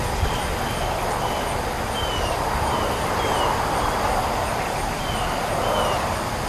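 Breezy wind rushing through a tree's leaves and buffeting the microphone with a low rumble, as a tropical storm approaches. A bird gives a short chirp every second or so.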